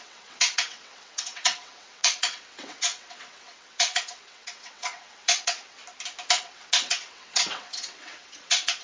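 Click-type torque wrench on oil pan bolts: sharp metallic clicks, often in quick pairs, about one to two a second, as each bolt is brought back up to its torque setting.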